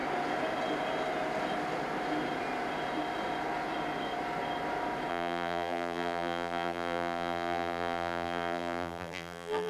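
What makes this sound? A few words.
machine hum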